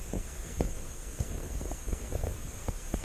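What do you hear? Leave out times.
KTM 1290 Super Duke R's V-twin idling through an Austin Racing RS22 exhaust: a low, uneven throb with irregular thumps.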